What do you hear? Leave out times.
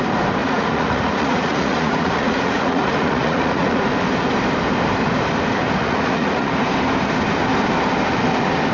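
Pullman passenger coaches rolling past at speed: a steady rumble and rush of steel wheels on the rails.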